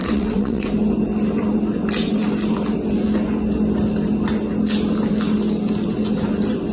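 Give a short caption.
Close-up chewing and biting of grilled flatbread.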